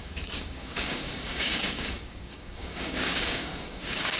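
Soft rustle of paper pages being turned in a small book: a few irregular swishes, the loudest near the end.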